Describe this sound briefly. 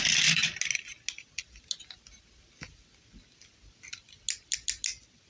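Small plastic mini dolls and their clip-on plastic dresses clicking and rattling as they are handled, pulled apart and put into a bowl, in scattered short bursts with quiet gaps.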